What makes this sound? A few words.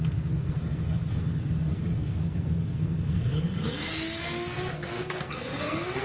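race car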